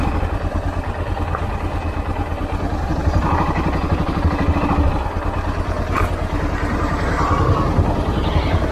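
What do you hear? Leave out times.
Yamaha XT660R's single-cylinder four-stroke engine running at low speed as the motorcycle rolls slowly, with a few sharp clicks and knocks.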